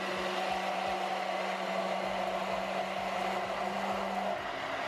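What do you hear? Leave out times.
Hand-held immersion blender running steadily in a tall beaker, emulsifying soy milk and oil into a thick vegan mayonnaise as it is slowly raised and lowered.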